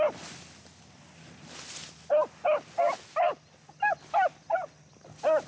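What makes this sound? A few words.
beagle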